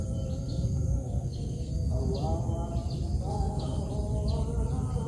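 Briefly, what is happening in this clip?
Rural pond-side ambience.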